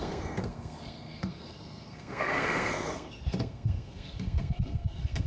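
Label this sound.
breathing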